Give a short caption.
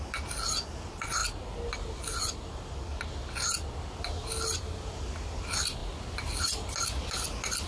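Knife blade honed on a steel sharpening rod in quick alternating strokes, each a short metallic scrape with a slight ring.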